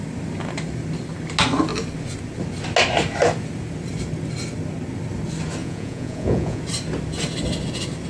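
Small sharp clicks and taps from a glass spice jar and its lid being handled: one about one and a half seconds in, three in quick succession a little later, then lighter clicks and rubbing near the end. A low steady hum runs underneath.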